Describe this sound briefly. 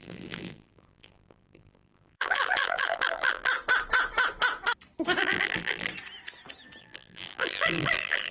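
A man laughing hard.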